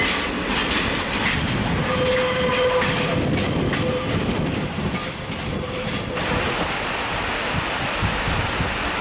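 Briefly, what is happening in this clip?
A passenger multiple-unit train running past on rails: quick clickety-clack of the wheels over rail joints and points, with a high squeal that comes and goes.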